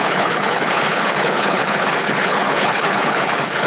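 Steady hiss of heavy rainfall, even throughout with no distinct events.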